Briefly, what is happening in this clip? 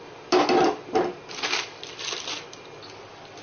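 Metal clatter on a gas stove.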